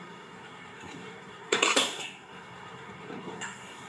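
Steel pots and utensils clattering as they are handled on a kitchen counter: one loud clatter about two seconds in, and a lighter clink near the end.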